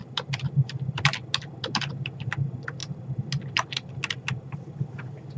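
Typing on a computer keyboard: a faint, irregular run of key clicks.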